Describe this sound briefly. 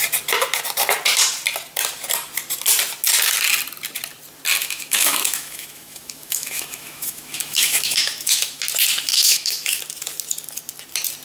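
Scissors snipping through thin red PET bottle plastic in a series of irregular sharp snips, with the plastic sheet crinkling as it is handled and folded.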